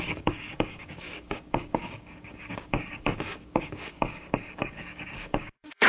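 Pen drawing on paper: a series of short, irregular scratchy strokes. Near the end comes a brief, louder sound that glides up in pitch.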